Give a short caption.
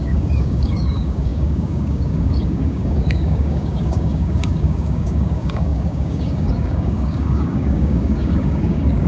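Wind rumbling on the microphone over open outdoor ambience, with a few faint bird chirps.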